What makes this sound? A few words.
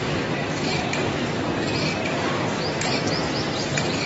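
scissors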